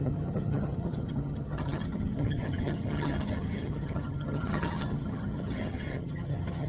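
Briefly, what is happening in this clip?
Excavator diesel engine running steadily while a blade on its tiltrotator is dragged through soil and roots, scraping and rasping with scattered short cracks.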